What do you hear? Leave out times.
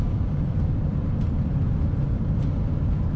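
Steady low rumble of tyre and engine noise inside a vehicle cruising at highway speed.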